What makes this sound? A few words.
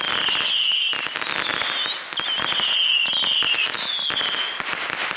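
firework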